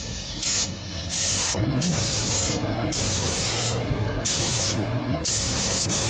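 Gravity-feed compressed-air spray gun spraying paint in short hissing bursts, roughly one a second, each under a second long, over a steady low hum.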